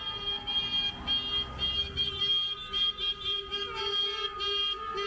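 Several car horns honking over and over in quick toots at different pitches, the celebratory honking of a passing wedding convoy.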